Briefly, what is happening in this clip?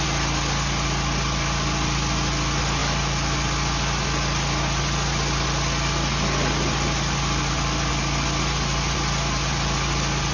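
Pressure washer's small gas engine running at a steady pitch, with a constant hiss from the spray.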